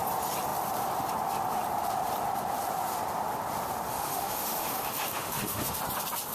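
Pit bull–type dogs playing rough together, with dog vocal noises and paws scuffling through wood-chip mulch, rustling and clicking most busily in the second half. A steady drone runs underneath.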